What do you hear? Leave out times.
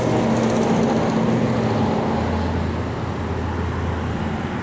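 Diesel freight locomotives approaching from a distance, led by a GE AC4400CW.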